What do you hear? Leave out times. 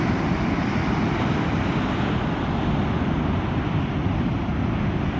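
Breaking surf washing in, a steady noise with wind rumbling on the microphone.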